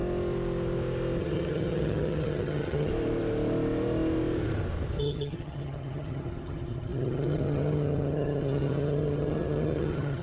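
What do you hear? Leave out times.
Aprilia Tuono V4 Factory's V4 engine heard onboard, pulling up through the revs and falling back again and again, with the revs dropping sharply several times as the throttle is closed.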